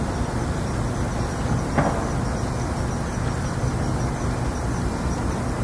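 Outdoor background noise: a steady low rumble with a faint, high chirp repeating about three times a second, and a single light tap about one and a half seconds in.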